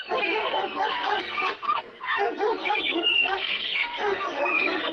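Dogs barking and yipping: a rapid run of short, overlapping calls at several pitches.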